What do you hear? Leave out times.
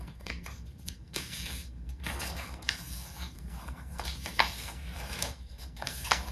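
Paper pages of a thin album lyrics booklet turned by hand, with a string of soft rustles and flicks as several pages go by in a row.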